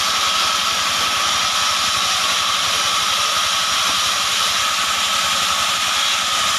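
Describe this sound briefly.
Band saw running steadily with a loud hissing drone while its blade cuts through short log sections.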